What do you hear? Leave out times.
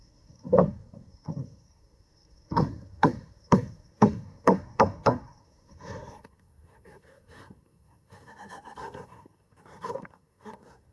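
A hand tool striking wooden boards and beams.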